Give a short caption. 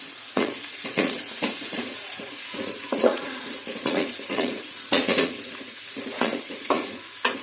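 Sliced onions sizzling in oil in a metal kadai, stirred with a perforated steel spatula that scrapes and knocks against the pan again and again.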